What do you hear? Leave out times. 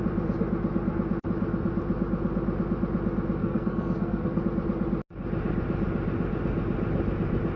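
Passenger boat's engine running steadily, heard from on board.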